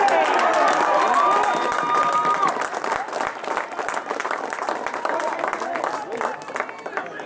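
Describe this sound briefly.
Small crowd of spectators cheering and shouting after a goal in an Australian rules football match, with a burst of clapping.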